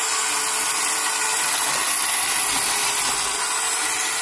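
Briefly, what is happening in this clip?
Small battery-powered electric motor and tin gear train of a 1950s Line-Mar television truck toy running, a steady whir as it turns the rotating cameramen figures.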